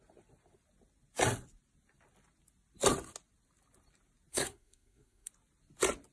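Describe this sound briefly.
Hand squeezing foam-bead slime (floam), crackling and crunching.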